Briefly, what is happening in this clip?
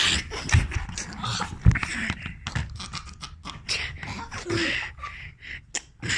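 A child's breathy, sneeze-like bursts and gasps, with clothing rustle and a few short knocks from close handling of the phone.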